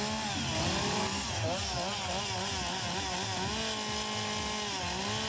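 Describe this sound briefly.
Two-stroke chainsaw running at high revs while carving a wooden figure.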